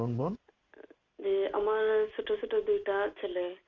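A voice speaking over a telephone line, thin and cut off above the voice's middle range, with a brief pause about a second in.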